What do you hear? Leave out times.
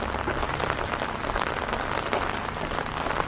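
Steady rain falling.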